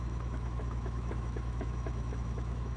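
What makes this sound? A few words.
bulldozer engine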